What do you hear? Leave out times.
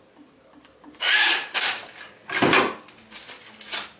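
Packing tape pulled off a handheld tape dispenser and torn, in repeated short tearing bursts.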